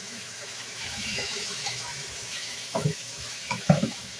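Chopped chicken thigh sizzling in a hot wok. Near the end a wooden spatula stirs it, knocking against the pan a few times.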